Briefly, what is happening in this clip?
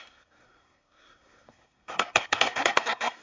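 Small metal hand tools clicking and scraping against a steel block, as a pointed punch and a small guide block are set on layout marks.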